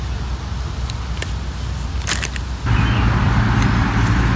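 A few sharp clicks from wire strippers working small insulated pump wires, over a steady low outdoor rumble that turns louder and fuller about two and a half seconds in.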